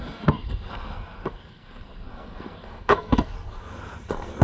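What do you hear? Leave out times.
Irregular sharp knocks and thumps heard from a camera mounted on a basketball as the ball is handled, shot at the hoop and comes back down to the ground.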